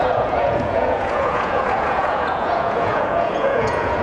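Basketball dribbled on a hardwood court over a steady murmur of arena crowd voices.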